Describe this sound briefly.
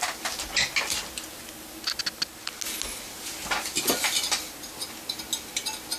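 Irregular light clicks, taps and small knocks from computer hardware being handled on a desk.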